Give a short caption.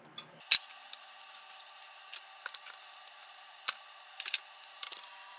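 Pliers and fingers working the hoses and plastic fittings on the heating element of an opened-up KitchenAid drip coffee maker: scattered clicks and knocks.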